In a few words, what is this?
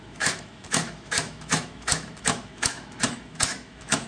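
LEGO machine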